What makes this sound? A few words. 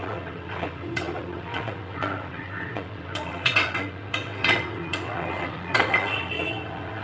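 ladle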